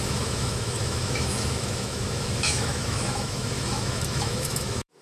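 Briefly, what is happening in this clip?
A spoon stirring chicken curry gravy that is simmering in a pan, thickening after a flour slurry has been added. There are a few light clicks of the spoon on the pan.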